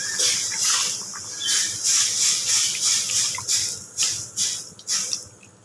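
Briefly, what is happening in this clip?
Vegetables frying in a steel kadai with a steady sizzle and the scrape of a spatula.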